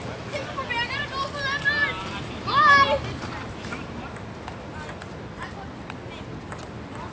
Soundscapes > Urban
People playing ping pong at Seward Park
Some people playing ping pong at Seward Pard, Chinatown NYC
field, kids, people, pingpong, recording, walk